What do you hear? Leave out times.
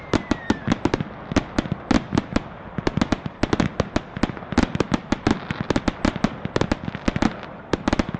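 Consumer fireworks batteries firing.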